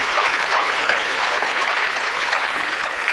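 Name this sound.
applause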